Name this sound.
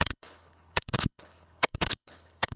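rifle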